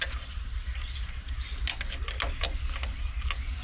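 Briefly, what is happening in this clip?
Scattered sharp clicks and light clinks of hand tools and metal parts being handled, over a steady low hum.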